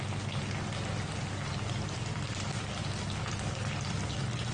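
Chana saag pakoras shallow-frying in a little oil in a kadai: the oil sizzles steadily with many small crackling pops, over a steady low hum.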